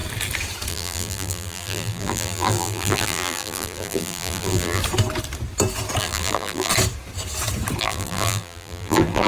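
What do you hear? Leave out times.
Thick slime being squeezed and pulled apart by hand in a stainless steel mixing bowl.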